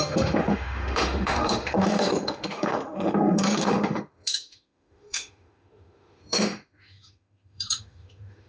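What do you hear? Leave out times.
Wrench and metal pipe fittings clinking against each other while the fuel pipe connections on a diesel engine are worked on.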